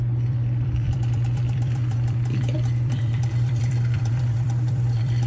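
Hot oil in a frying pan sizzling and crackling as churro dough is piped into it, the crackling starting about half a second in. A steady low hum runs underneath.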